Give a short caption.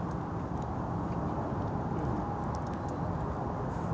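Fishing reel ticking quickly and faintly as it is wound in while a hooked fish is played on a bent rod, over a steady low hum and rumble.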